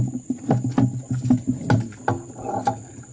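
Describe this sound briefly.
Irregular knocks and thumps on the hollow hull of a plastic fishing kayak as a freshly caught giant river prawn and the rod are handled in the boat.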